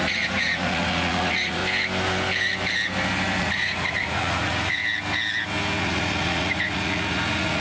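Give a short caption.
Kawasaki Ninja parallel-twin sport bikes doing burnouts.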